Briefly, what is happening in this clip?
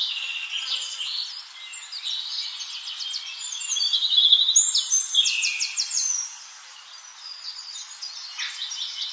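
Songbirds singing.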